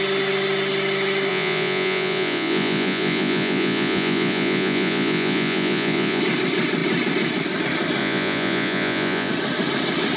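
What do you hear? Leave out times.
FDM 3D printer running a print.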